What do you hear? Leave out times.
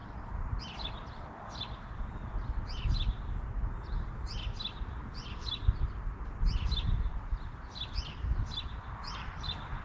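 Small birds chirping.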